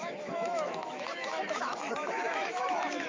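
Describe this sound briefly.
Rugby players shouting and calling to each other during play, voices too distant to make out words, with short knocks and thuds among them.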